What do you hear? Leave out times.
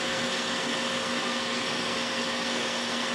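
Stone bridge saw's water-cooled diamond blade cutting a slab of nano crystallized glass: a loud, steady whine over a hiss.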